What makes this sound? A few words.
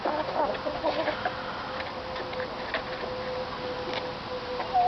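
chicken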